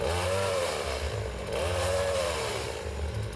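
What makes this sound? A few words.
chainsaw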